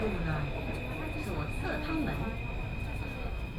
Taipei, Taiwan - Take the MRT